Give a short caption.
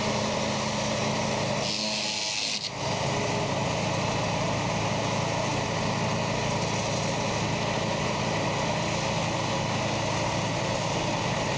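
Claas Jaguar forage harvester running steadily under load, its engine and chopper cutting and blowing grass with a direct-cut header, with a tractor engine running alongside.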